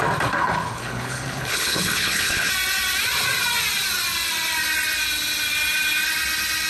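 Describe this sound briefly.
Bicycle drivetrain turned by hand on a workstand: the chain runs over a single 1x chainring and the rear cassette, with several clusters of clicks while the cranks are turned.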